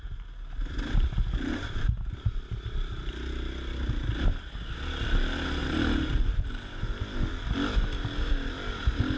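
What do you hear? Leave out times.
Dirt bike engine heard close up from the rider's own bike, its revs rising and falling over and over as it is ridden up a rough, rocky trail.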